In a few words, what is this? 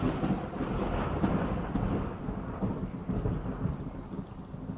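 thunder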